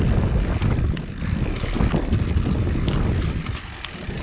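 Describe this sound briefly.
Mountain bike rolling fast down a rocky dirt trail: frame and chain rattling, with many sharp knocks as the wheels hit rocks and roots.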